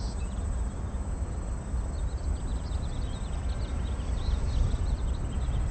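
A distant quadcopter's motors and propellers buzzing overhead, under a low rumble of wind on the microphone, with faint short high chirps through the second half.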